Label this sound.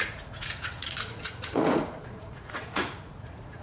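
metal bar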